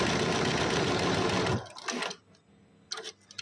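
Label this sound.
embroidery machine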